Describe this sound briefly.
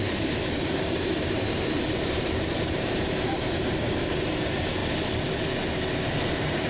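Jet airliner engine noise on an airport apron.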